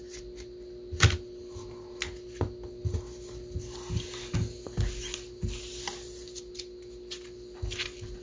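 Trading cards and rigid plastic top loaders being handled and set down on a wooden table: faint, scattered taps, clicks and short rustles.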